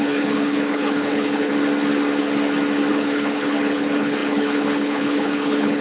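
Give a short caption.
Steady low hum with a few constant tones over an even hiss, the background noise of a home screen-recording setup, unchanging throughout.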